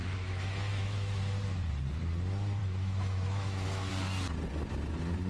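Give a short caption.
Polaris Ranger RZR side-by-side engine revving up and down again and again as it is driven hard on snow.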